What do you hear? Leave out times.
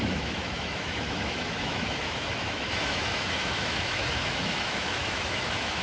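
Steady rain falling, an even hiss throughout, with a few low rumbles in the background.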